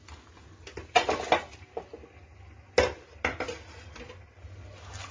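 Fresh spinach leaves rustling as a hand presses them down into a stainless steel pot of water, with irregular knocks and clinks against the steel; the sharpest knock, with a short ring, comes a little past halfway. A low steady hum runs underneath.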